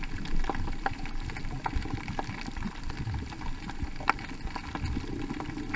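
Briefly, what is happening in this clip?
Underwater coral-reef crackle: a steady bed of dense tiny clicks and pops, typical of snapping shrimp, with a few louder single clicks.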